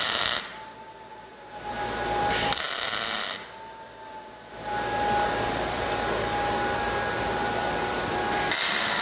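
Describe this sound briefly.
MIG welder laying quick tack welds on steel square-tube table frame.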